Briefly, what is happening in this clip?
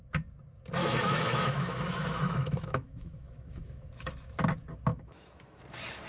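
Ryobi cordless drill driving wood screws through a concealed cabinet hinge into the wooden frame.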